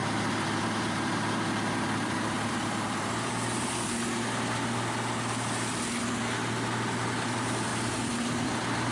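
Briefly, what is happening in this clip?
Truck diesel engine idling steadily.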